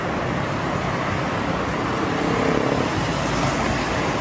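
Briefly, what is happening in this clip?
Steady road traffic noise at a city street crossing, an even rush of passing vehicles.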